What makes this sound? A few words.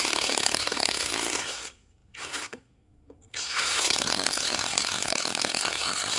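impact driver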